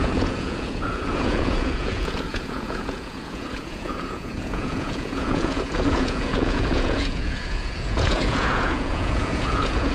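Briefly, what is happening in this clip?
Downhill mountain bike's ride noise picked up by a GoPro on the bike or rider: tyres rolling over a dirt trail, with chain and frame rattling and sharp clacks over bumps, under steady wind on the microphone.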